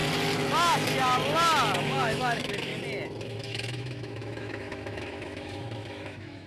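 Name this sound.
car engine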